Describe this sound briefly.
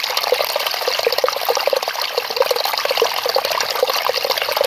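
Steady trickling, water-like noise with a fine crackle, thin and hissy with no low end, running unchanged throughout.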